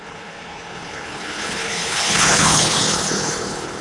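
A vehicle passing close by: its noise builds for about a second and a half, peaks about two and a half seconds in with a low hum, then fades away.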